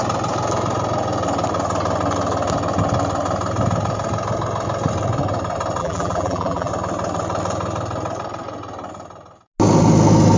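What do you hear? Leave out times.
Heavy engine running steadily at an even idle-like pace.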